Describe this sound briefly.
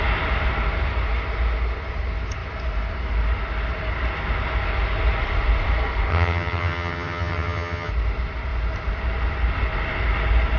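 Wind noise from airflow over the microphone of a camera on a paraglider in flight: a steady low rush that swells and eases.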